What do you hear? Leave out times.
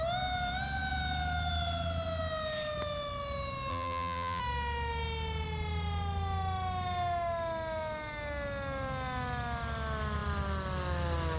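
Fire truck siren winding up in several short pushes to a high whine.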